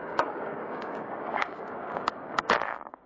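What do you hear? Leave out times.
A bicycle riding along, heard from a camera on its handlebar: a steady rush of wind and rolling noise, with a few sharp knocks and rattles from the bike.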